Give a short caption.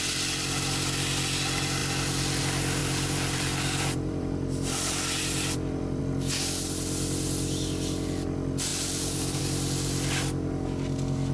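Gravity-feed airbrush spraying in bursts: a hiss of air and paint that cuts off and starts again several times.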